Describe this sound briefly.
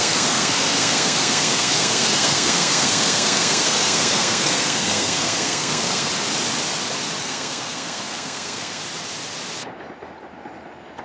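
Waterfall rushing with a steady, heavy roar of water.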